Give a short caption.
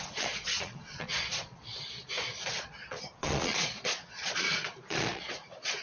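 Punches and kicks landing on a freestanding Everlast punching bag.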